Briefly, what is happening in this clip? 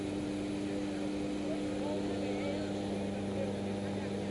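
Propeller aircraft engines heard from inside the cabin.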